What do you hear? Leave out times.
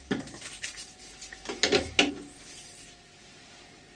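Scissors snipping a strip of felt for a lathe bed wiper, a quick run of small cuts.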